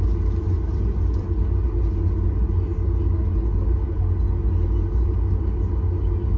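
Steady low rumble inside a Boeing 737 MAX 8 airliner, its CFM LEAP-1B engines running.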